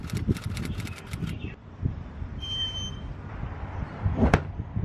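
Rapid typewriter key clicks for about a second and a half, then a brief high chirp. About four and a half seconds in, a yoga mat is swung down and slaps onto the tiled floor with a loud swish.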